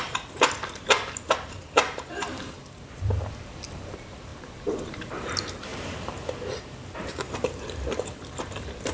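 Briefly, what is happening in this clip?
Eating sounds of a person eating noodle soup.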